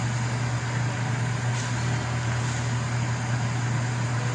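Steady low droning hum with an even hiss over it, unchanging throughout.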